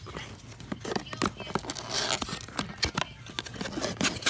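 A small cardboard box being opened and handled by hand: irregular taps, clicks and scraping of cardboard flaps, with the sharpest knocks about three seconds in and near the end.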